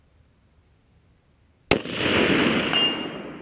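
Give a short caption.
A single rifle shot from an FN SPR A3G bolt-action rifle.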